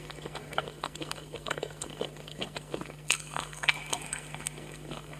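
Close-miked chewing and biting of roasted dog meat: a string of irregular wet mouth clicks and small crunches, the sharpest snaps about three and three and a half seconds in, over a steady low hum.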